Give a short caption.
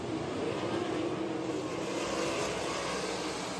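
410 sprint car V8 engines running at racing speed.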